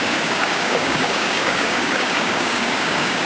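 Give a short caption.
Shallow stream rushing steadily over rocks and a low rock cascade.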